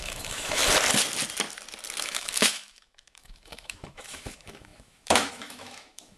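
Clear plastic bags of LEGO bricks crinkling and rustling as they are handled and put down on a table, with small clicks from the bricks inside. A single sharp knock about four and a half seconds in.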